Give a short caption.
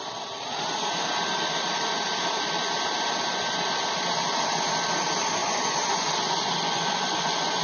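Handheld hair dryer running, a steady rush of air with a thin motor whine.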